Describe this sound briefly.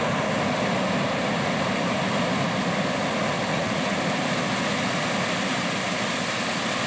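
Case IH Axial-Flow combine harvesting corn, its engine and threshing machinery running in a loud, steady drone.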